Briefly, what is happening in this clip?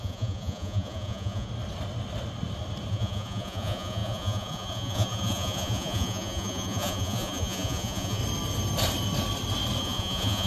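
Electric trams rolling over street track.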